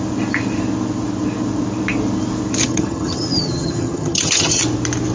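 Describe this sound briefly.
Handling noise over a steady low hum: a few faint clicks.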